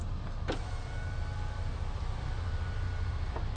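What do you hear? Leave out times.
Truck's diesel engine running low and steady as heard inside the cab during slow manoeuvring.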